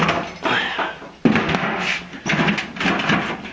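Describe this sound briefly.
Rummaging and clattering as items are pulled from a garage shelf.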